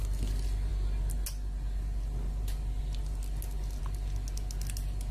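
Light plastic clicks and ticks from a small action figure's parts being handled as a hand is swapped and a sword fitted into its grip, with one sharper click about a second in. A steady low hum runs underneath.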